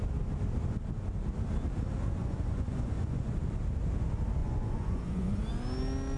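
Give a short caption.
Wind rushing over the onboard camera of an FPV model aircraft in flight.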